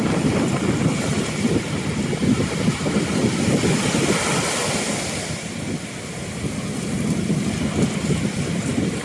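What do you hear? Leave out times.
Wind buffeting the microphone over the rush of ocean surf on a beach.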